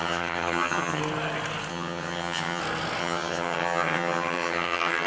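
Single-engine MXS aerobatic monoplane's propeller engine running hard through a manoeuvre; the pitch rises about half a second in, and near the end the engine gets louder and its pitch starts to fall as the plane passes.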